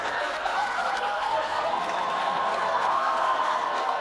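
A large studio audience laughing loudly and steadily, many voices together, with scattered clapping.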